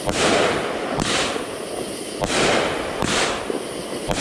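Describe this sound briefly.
Winda Fireworks 'Cherry Bomber' 200-gram 10-shot cake firing.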